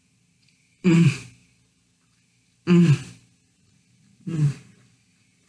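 A woman's short voiced sighs, each falling in pitch, three in a row about a second and a half apart, the last one softer.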